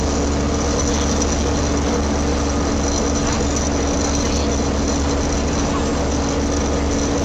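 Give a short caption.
On-board sound of a Volvo B7TL double-decker bus under way: a steady, loud engine drone with a thin high whine held throughout. The uploader puts the sound down to the bus's "hoover" cooling fan and its whiny Voith automatic gearbox.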